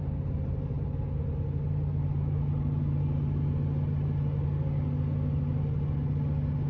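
Steady engine and road drone inside a vehicle's cabin at highway speed: a constant low hum that holds an even pitch.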